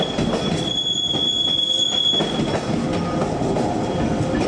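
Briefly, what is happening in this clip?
JR Kyushu 817 series electric train running slowly over yard tracks and points, its wheels rumbling with a high-pitched squeal that comes and goes on the curves.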